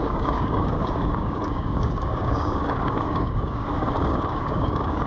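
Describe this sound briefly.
Trail-riding noise from an Orbea Wild FS H25 electric mountain bike: wind on the microphone and tyres rolling over a leaf-covered dirt trail, steady throughout, with a constant hum running under it.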